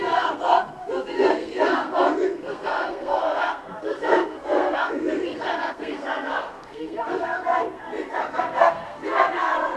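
A large rally crowd cheering and shouting, many voices at once, swelling and falling in irregular surges.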